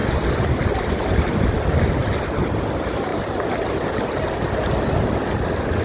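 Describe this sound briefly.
Floodwater rushing steadily, a continuous even rush of fast-flowing river water.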